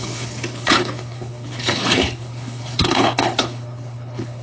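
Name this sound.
clinking objects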